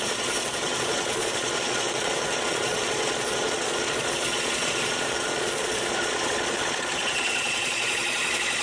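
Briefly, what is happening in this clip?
Atlas 618 bench lathe running steadily with its belt-and-pulley drive while a parting tool cuts off a small turned part.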